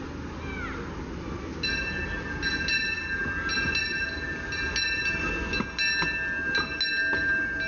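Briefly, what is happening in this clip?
Disneyland Railroad steam train, with locomotive #1 C.K. Holliday and its passenger coaches, rolling slowly past.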